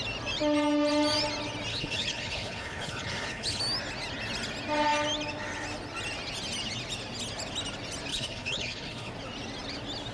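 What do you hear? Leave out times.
A flock of lesser whistling ducks keeps up a steady chatter of thin, high whistling calls.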